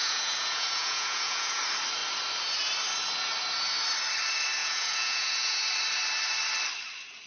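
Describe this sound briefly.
A wall-climbing toy car's small electric suction-fan motor running at high speed with a steady whine.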